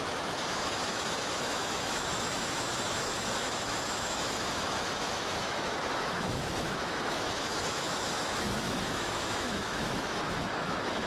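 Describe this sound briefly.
Airflow rushing over the onboard camera of a radio-controlled glider in flight: a loud, steady wind rush, with a faint high whistle that comes and goes.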